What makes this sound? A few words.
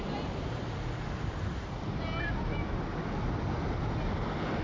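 surf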